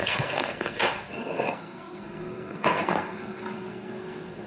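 A few light clicks and knocks, the loudest about a second in and another near three seconds, as a metal pitcher is set onto the drip tray of a SPINN coffee machine; in between it is nearly quiet, with no grinder noise heard.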